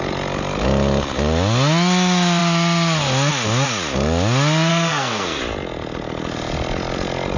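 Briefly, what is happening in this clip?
Two-stroke chainsaw running in an oak, cutting wood: its engine revs up and falls back several times, with steadier stretches at high revs under load between.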